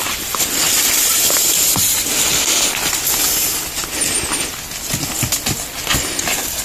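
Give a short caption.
Donkey hooves and footsteps on a dirt trail.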